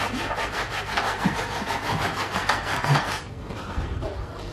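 Skirting board being hand-sanded with sandpaper: quick back-and-forth scratching strokes, about four a second, stopping about three seconds in. It is being sanded down to prepare it for gloss paint.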